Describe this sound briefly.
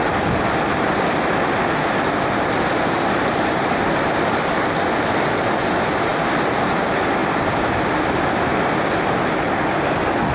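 Waterfall: a steady, unbroken rush of water falling down a tall rock face.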